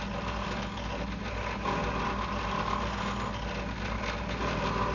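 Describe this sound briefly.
Drill press running steadily while a stack of nylon spacers spinning in its chuck is turned down against a tool bit. A steady motor hum runs throughout.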